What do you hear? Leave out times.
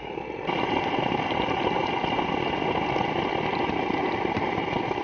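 Breaded lake trout fillets sizzling and crackling in hot oil in a frying pan, with scattered small pops.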